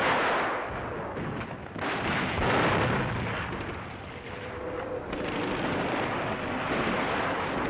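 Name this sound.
artillery fire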